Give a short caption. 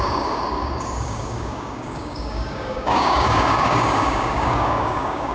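Racquetball play in an enclosed court: sharp cracks of the ball off racquet and walls.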